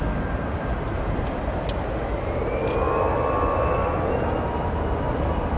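Airbus ACJ319's CFM56 turbofan engines spooling up on the runway for takeoff: a whine that rises in pitch from about two seconds in, over a steady rumble that swells a little louder.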